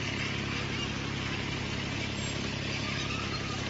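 Tractor engine running loud and steady while driving a rotary tiller that churns the soil between vine rows, heard from the driver's seat.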